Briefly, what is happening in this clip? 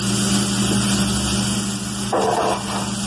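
Chopped onion and garlic frying in oil in a pot, a steady sizzle over a low steady hum.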